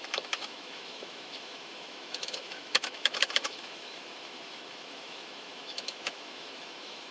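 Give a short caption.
Typing on a computer keyboard in bursts of keystrokes.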